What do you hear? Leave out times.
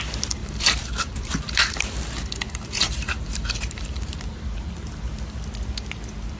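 Clear floam slime full of foam beads being pressed, squeezed and stretched by hand: scattered crunchy crackles and pops as the beads shift, coming in irregular clusters with quiet gaps between.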